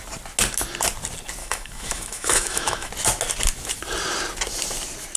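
Cardboard box and vape kit being handled as the device is worked out of its fitted box insert: a few scattered clicks and knocks over light rustling of the cardboard.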